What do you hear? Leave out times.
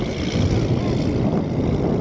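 Car engines running with a loud, steady low rumble.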